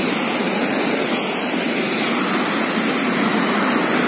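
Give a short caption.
Steady, even hiss of traffic on a wet multi-lane road, tyres swishing on wet asphalt, mixed with falling rain.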